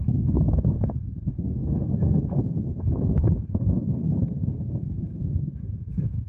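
Wind buffeting the microphone, with a hiker's footsteps on a grassy trail; the rumble eases toward the end.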